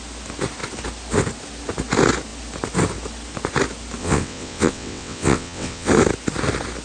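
White-ink pen tip scratching on paper while writing characters: faint, short scratchy strokes in an uneven rhythm, about two a second.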